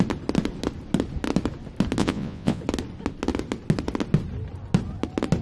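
Fireworks exploding in quick succession: a dense, irregular run of sharp bangs, about four a second.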